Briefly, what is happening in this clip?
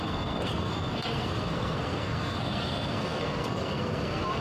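Steady roadside traffic noise, with two sharp clicks.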